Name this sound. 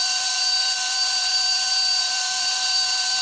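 lathe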